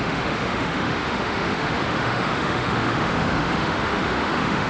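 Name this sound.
bicycle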